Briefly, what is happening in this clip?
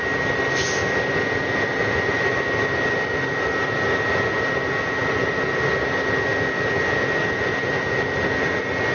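A New York City Subway shuttle train standing at the platform with its doors open, its onboard equipment giving a steady hum and rush.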